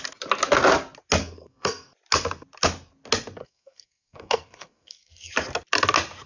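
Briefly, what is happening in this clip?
Clear plastic blister packaging clicking, tapping and crackling in short, irregular bursts as small plastic toy figures are handled and pulled out of their tray.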